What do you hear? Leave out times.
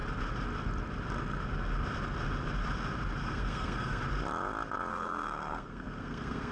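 Motorcycle engine running at road speed under a steady rush of wind over the microphone.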